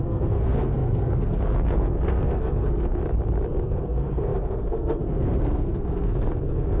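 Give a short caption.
Car driving on a wet road, heard through a dashcam.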